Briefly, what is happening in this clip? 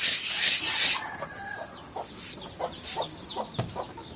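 Chickens clucking with chicks peeping in short, high, repeated cheeps.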